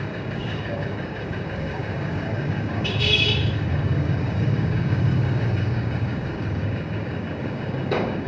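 A vehicle horn toots briefly about midway, over a steady low background hum. Near the end, snooker balls click sharply twice.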